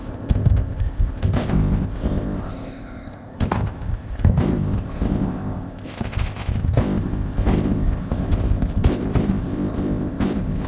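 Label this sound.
fireworks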